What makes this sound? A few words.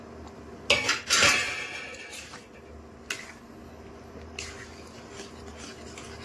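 cookware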